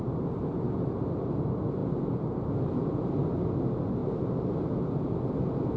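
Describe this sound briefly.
Steady road and tyre noise inside the cabin of a Renault Zoe electric car cruising at about 90 km/h, with no engine sound.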